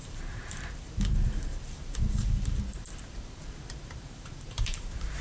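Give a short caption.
Scattered small clicks and scrapes of a dull craft knife working at the plastic seal on a small spray bottle's cap, with low bumps from handling the bottle.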